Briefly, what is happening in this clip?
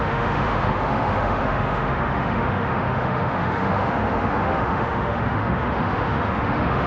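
Steady road traffic: cars and engines passing continuously, with a low engine hum underneath.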